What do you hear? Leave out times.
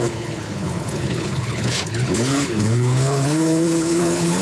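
Rally car engines revving hard on a gravel special stage, rising and falling in pitch through gear changes and lifts.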